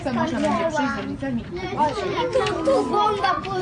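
Several young children talking at once, their high voices overlapping into a busy chatter with no single speaker standing out.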